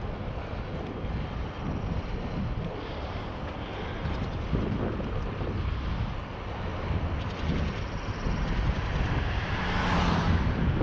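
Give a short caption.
Wind buffeting the microphone of a camera riding on a moving bicycle.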